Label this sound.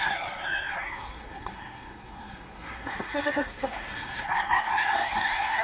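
rooster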